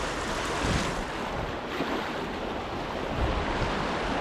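Steady rush of fast-flowing stream water, with wind buffeting the microphone in irregular low rumbles.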